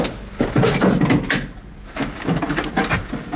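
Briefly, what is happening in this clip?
Scattered soft knocks, clicks and rustling of objects being handled in a small room, such as a letter case and papers being fetched and passed over.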